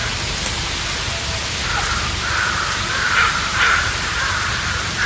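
Crows cawing faintly, a run of harsh calls about one and a half to four seconds in.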